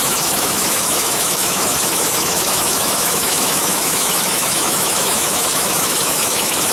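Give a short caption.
Steady rushing water: an even, unbroken hiss with no pauses.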